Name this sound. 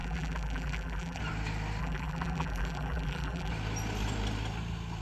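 bulldozer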